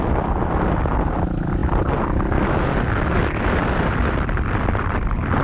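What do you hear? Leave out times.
Off-road motorcycle engine running under way on a rough dirt track, its revs rising and falling as the throttle is opened and eased off several times.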